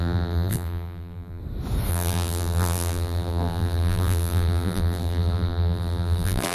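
An old German class-B firecracker (B-Böller, about a 1997 batch) going off once near the end with a single sharp bang and a short fading tail.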